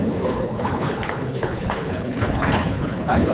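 Table tennis doubles rally: a quick series of sharp clicks as the celluloid ball is struck by paddles and bounces on the table, over background chatter of spectators.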